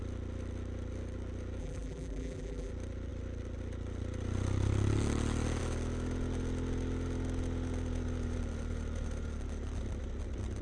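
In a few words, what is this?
motorcycle engine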